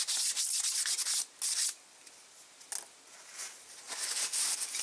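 A Panhard engine piston being hand-sanded with 600-grit abrasive paper to take off surface imperfections: quick scratchy rubbing strokes, loud for about two seconds, then lighter, scattered strokes.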